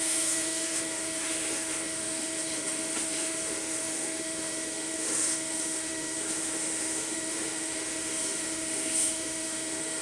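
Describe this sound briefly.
Vacuum cleaner running on a hose with a crevice tool, sucking dust and hair out of a vacuum's cleaner head and brushroll.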